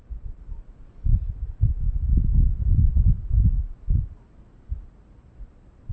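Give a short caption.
Irregular low rumbling thumps of a clip-on microphone being handled.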